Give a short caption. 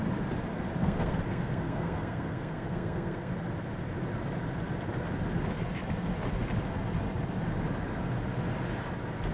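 Engine and road noise heard from inside a moving vehicle, steady throughout.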